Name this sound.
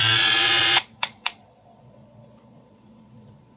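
electric shaver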